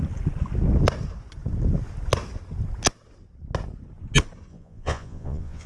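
A run of shotgun shots, about seven in five seconds, the loudest about four and a half seconds in, with wind buffeting the microphone throughout.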